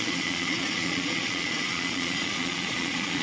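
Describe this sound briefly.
Horizontal band sawmill sawing through a squared log: a steady, loud hiss and drone of the band blade in the wood and the machine's drive, with a constant high tone over it.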